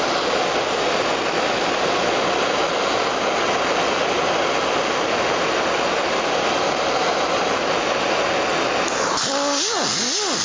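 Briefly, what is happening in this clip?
Handheld gas torch hissing steadily as its flame heats sheet steel.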